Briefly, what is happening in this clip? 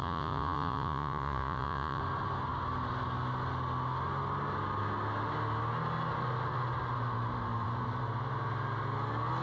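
Snowmobile engine running under way over a steady rushing noise.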